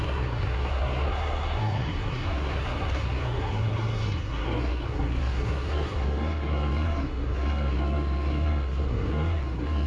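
Motorcycle engine running steadily while riding, its revs shifting up and down several times.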